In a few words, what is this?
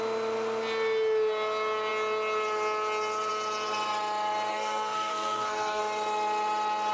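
router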